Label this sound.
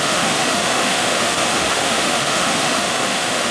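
waterfall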